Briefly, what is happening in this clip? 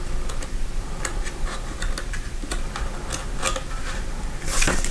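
Paper pages of a booklet being leafed through by hand: soft rustles and light ticks.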